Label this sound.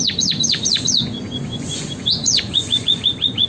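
munia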